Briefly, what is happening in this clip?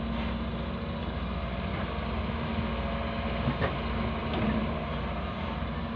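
Hyundai wheeled excavator's diesel engine running steadily under load while it digs soil from a trench, with a few short sharp clanks scattered through.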